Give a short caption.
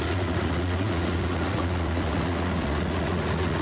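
GE diesel locomotives leading a freight train (two ES40DC units and a CW40-8) approach and pass.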